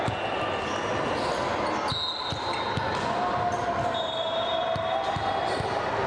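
Busy multi-court gym din: volleyballs being hit and bouncing on hardwood courts, players and spectators chattering, and a few high squeaks, all echoing in the large hall.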